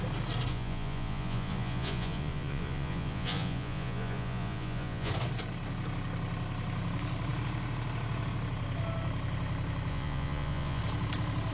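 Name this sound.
machine engine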